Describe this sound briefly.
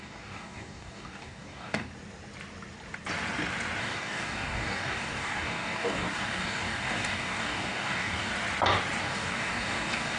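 Tomato risotto sizzling and bubbling in a ceramic-coated frying pan while a spatula stirs it, scraping and knocking against the pan.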